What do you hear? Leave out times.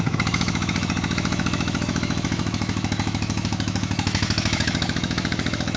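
Single-cylinder diesel engine of a riding two-wheel tractor chugging steadily as its cage wheels till a flooded rice paddy, with a fast, even beat.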